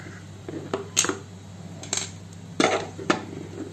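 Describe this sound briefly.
Black+Decker cordless screwdriver running in two short bursts, its motor whine rising in pitch, as it backs the screw out of a plastic double socket.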